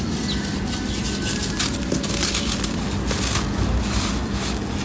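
Dry red dirt clumps crumbling in a hand and sifting through the fingers: a run of gritty crackles and rustles, thickest in the middle. A faint steady hum runs underneath.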